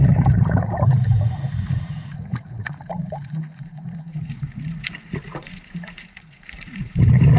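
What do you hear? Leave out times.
Scuba diver breathing through a regulator, heard underwater.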